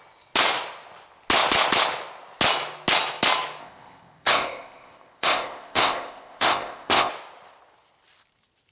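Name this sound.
pistol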